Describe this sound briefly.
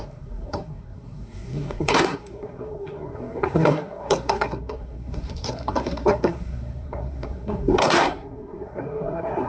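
Small balls on a toy pool table clacking together and knocking against the table's rails as a cat bats them with its paw: a run of irregular sharp clicks.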